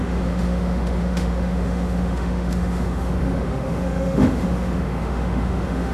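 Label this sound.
excavator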